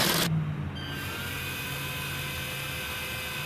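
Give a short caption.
LEGO Technic tank model running on electric motors.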